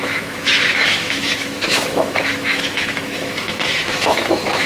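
Large glossy booklet pages being turned by hand: rustling and sliding of heavy paper, with a sharp tap about four seconds in.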